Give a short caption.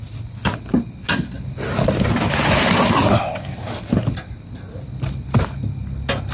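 Unpacking a metal camp wood stove from its cardboard box and foam packing.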